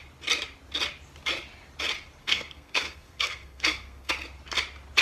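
Tall wooden pepper mill grinding black pepper: a short grinding rasp with each twist of the mill, evenly paced at about two a second.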